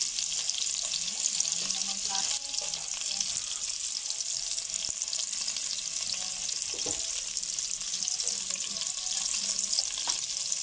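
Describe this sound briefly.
Minced garlic sizzling steadily in melted butter in a stainless steel pot.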